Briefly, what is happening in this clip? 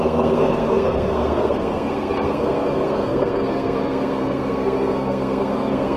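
Motorcycle engine running steadily at an even cruising pace, with continuous road and wind noise and a faint high steady whine above it.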